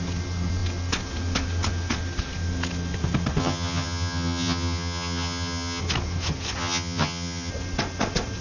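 Nails being driven into roof shingles: about a dozen sharp knocks in short irregular groups, over a steady low hum that stops about two-thirds of the way through.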